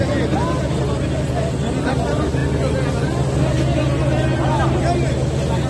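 A boat engine running steadily, with many people talking and calling out over it.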